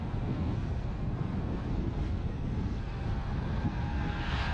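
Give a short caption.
Wind noise buffeting the microphone of a camera on a moving car, over steady low road rumble.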